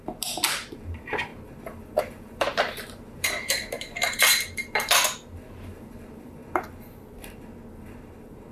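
Kitchen handling noises: a clear plastic flour canister set down and opened and metal measuring cups clinking, a run of knocks and clatters from about half a second in to about five and a half seconds in, then one more click.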